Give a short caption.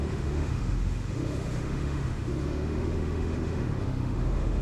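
Enduro dirt bike engine revving up and down in repeated throttle bursts as the bike is worked slowly over rocks and down into a creek.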